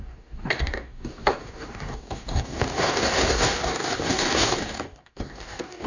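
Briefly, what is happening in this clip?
A cardboard cereal box being torn open and its plastic inner bag crinkling and rustling.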